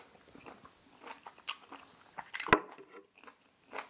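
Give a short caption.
Close-up chewing and crunching of boiled pork ear's cartilage: a steady run of short crisp crunches.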